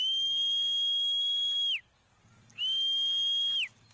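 A whistle blown in two long, loud, steady high-pitched blasts, the first about two seconds and the second about one second, each sliding up at the start and dropping away at the end.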